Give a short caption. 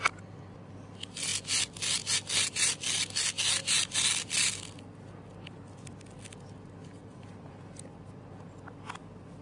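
A plastic toy knife sawing back and forth through Velcro-joined plastic toy fruit on a plastic cutting board.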